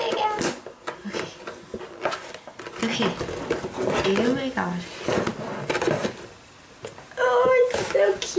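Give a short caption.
Thin clear plastic box being handled and opened: crinkles, clicks and taps of the plastic.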